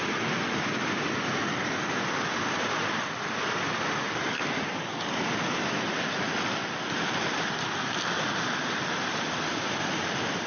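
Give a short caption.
Floodwater rushing in a swollen stream.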